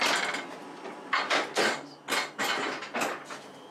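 Irregular knocks and clatters, about six in four seconds, from footsteps and fittings being bumped as people walk through the ship's corridors below deck.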